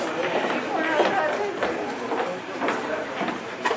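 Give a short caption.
Audience chatter in a hall between songs, with a few scattered claps as the applause dies away.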